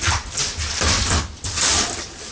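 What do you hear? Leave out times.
A cardboard shipping box being cut and torn open: packing tape slit and ripped off, and flaps pulled apart, in an irregular run of short rips, scrapes and rustles with a few dull knocks as the box is handled.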